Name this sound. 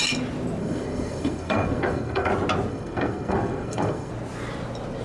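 wrench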